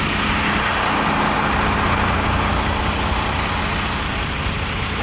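Heavy truck's diesel engine idling: a steady low hum with an even rushing noise over it.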